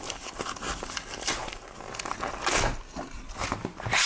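Duct tape and paper wrapping being torn and crinkled off a padlock, with two sharper rips, about a second and a half and nearly three seconds in.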